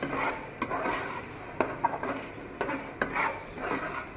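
Metal spoon stirring chopped tomato masala in a stainless steel pot: repeated scraping strokes with sharp clinks as the spoon hits the pan, about once a second.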